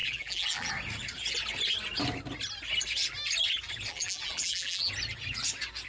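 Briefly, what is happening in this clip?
Budgerigars chattering: a dense, unbroken stream of rapid, high chirps and warbles.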